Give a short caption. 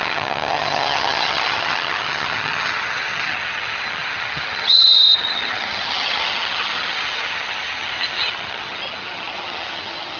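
Steady outdoor background noise.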